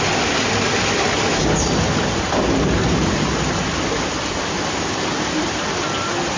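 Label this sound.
running water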